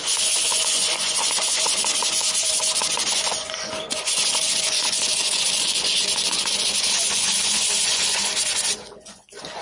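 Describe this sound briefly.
Hand wet-sanding of a motorcycle helmet shell: sandpaper scrubbed rapidly back and forth over the wet finish, a steady scratchy hiss. It stops for several short pauses.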